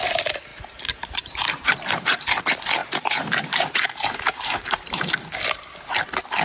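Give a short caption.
A giant panda crunching a raw carrot.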